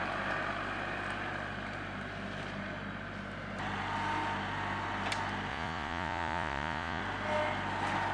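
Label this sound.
tractor engine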